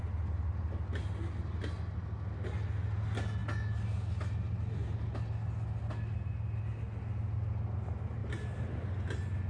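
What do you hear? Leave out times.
Freight train passing close by.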